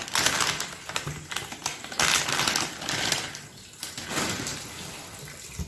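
Plastic product packaging crinkling and rustling as it is handled and lifted out of a cardboard box, in several spells with small clicks.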